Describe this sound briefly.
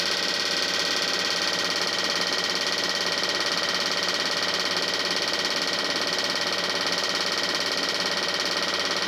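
Film projector running steadily, its mechanism whirring without change.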